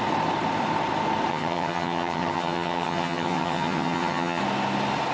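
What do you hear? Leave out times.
Fire engine running steadily with a constant high whine.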